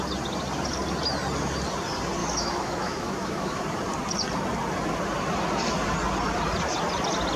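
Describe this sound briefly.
Outdoor background.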